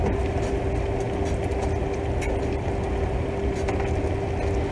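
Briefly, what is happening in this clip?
Metal tongs tossing linguine and shrimp in a skillet.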